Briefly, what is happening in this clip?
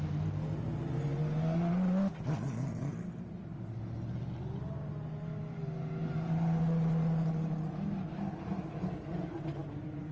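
Several GT race car engines running at once, idling and being blipped as the cars pull away one after another.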